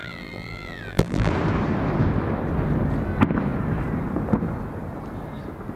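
Large aerial firework shell (a 10-gō shell) bursting: one loud sharp boom about a second in, followed by a long rumbling echo and two smaller cracks a couple of seconds later. Before the boom, a wavering high whistle.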